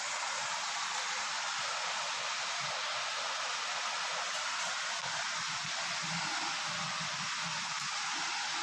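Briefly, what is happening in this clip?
Steady, even hiss of background noise, with a few faint clicks.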